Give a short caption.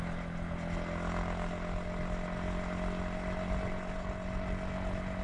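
Yamaha XSR155's single-cylinder engine and exhaust running as the motorcycle rides along, heard from the rider's helmet.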